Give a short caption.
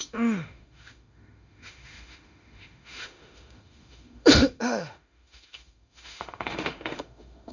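Scattered knocks and clatter of metal tools being handled.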